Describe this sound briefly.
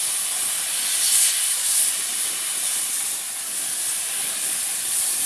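Pannier tank steam locomotive standing and blowing off steam.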